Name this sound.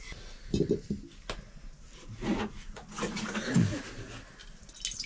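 water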